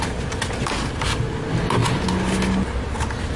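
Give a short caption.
Light clicks and taps of thin spruce strips being pressed and set into a clear plastic wing-rib jig by hand.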